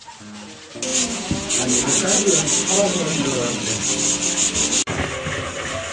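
Sandpaper rubbed by hand over a wooden cutting board in quick, rhythmic strokes, starting about half a second in. It breaks off sharply about four and a half seconds in and then goes on more quietly.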